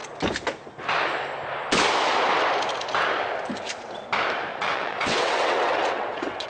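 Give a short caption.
A shotgun fired in a long string of shots, each a sharp blast with a short ring-out.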